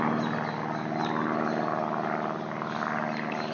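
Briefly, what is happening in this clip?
Steady low mechanical drone of a distant engine, even and unbroken.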